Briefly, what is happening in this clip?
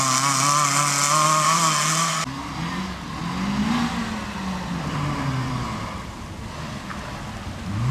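FSO Polonez Caro rally car's engine being driven hard through tight turns, revved up and dropped back over and over.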